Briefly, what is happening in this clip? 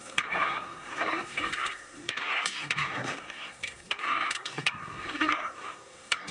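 Long metal ladle stirring and scraping chicken pieces around a large aluminium pot as they fry, with sizzling.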